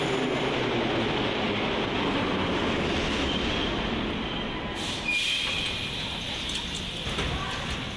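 Vintage metro train running along the station platform: a loud, steady rumble that gradually grows quieter, with a brief high-pitched wheel squeal about five and a half seconds in.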